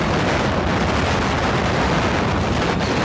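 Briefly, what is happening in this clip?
Loud, steady wind rushing over the microphone of a phone carried on a moving two-wheeler at highway speed, mixed with road and engine noise.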